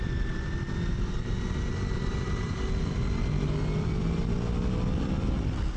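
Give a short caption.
1999 Honda VFR800's V4 engine pulling hard at track speed.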